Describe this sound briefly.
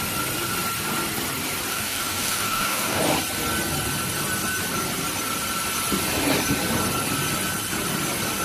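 Carpet-cleaning extraction wand running under strong vacuum, pulling water back up the hose: a steady high whine over a rushing hiss that surges with each stroke across the carpet.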